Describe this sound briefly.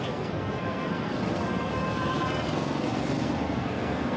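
Street traffic: cars and taxis passing with engine and tyre noise, and several car horn toots.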